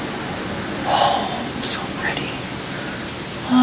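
A quiet room with one soft, breathy, whisper-like breath from a woman about a second in and a faint click, then the first spoken word near the end.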